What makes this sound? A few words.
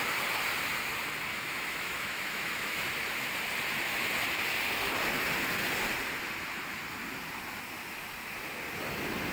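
ocean waves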